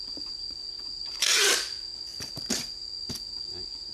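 Packing tape torn off a handheld tape dispenser in one short, loud rasp about one and a half seconds in, then a few light taps as the strip is pressed onto a cardboard box. A steady high insect drone runs underneath.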